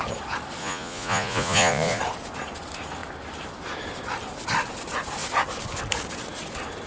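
German Shepherd dogs playing, with a loud dog vocalisation about one and a half seconds in and several shorter dog sounds later on.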